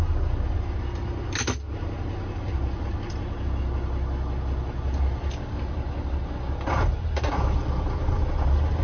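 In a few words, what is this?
truck engine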